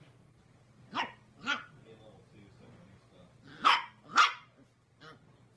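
Puppy barking: four short, high yaps in two pairs about half a second apart, the second pair louder, then one faint yap.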